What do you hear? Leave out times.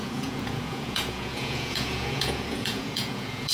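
A metal spoon clinking and scraping against a ceramic dinner plate while scooping biryani rice.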